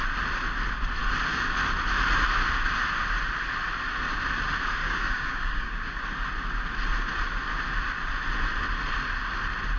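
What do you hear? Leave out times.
Steady rushing noise of a sled running down a snow-covered toboggan run, its runners hissing on the snow over a low rumble, with wind on the microphone.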